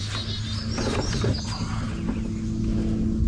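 Small birds chirping over a steady low hum, with a few light knocks.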